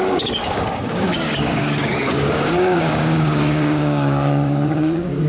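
Rally2 car's turbocharged four-cylinder engine at stage speed on gravel. Its note drops at the start as the driver lifts, gravel hisses and crackles under the tyres, then the engine is held high and steady. Shortly before the end a second rally car's engine takes over.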